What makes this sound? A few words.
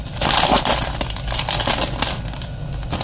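plastic bag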